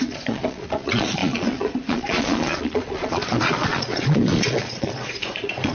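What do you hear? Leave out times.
Pest-detection beagle sniffing hard along the baseboards as it searches, in quick irregular bursts of snuffling.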